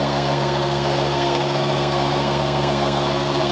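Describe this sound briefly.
An engine running at a constant speed: a steady hum that neither rises nor falls in pitch.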